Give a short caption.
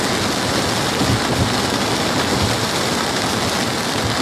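Heavy downpour, a loud steady rush of rain.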